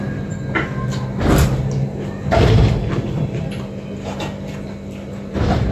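Eating sounds as watery rice is eaten by hand from a steel plate: a few short, noisy mouth and hand noises, the loudest about two seconds in, over a steady low hum.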